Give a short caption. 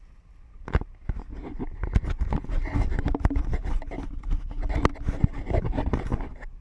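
Handling noise from a GoPro camera being gripped and repositioned on its mount: a dense run of scrapes, rubs and clicks from fingers on the camera body.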